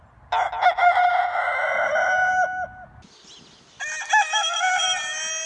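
Two rooster crows one after the other. The first is a long crow of about two and a half seconds. After a short pause, a second rooster, a white Silkie, gives another long crow that is still going at the end.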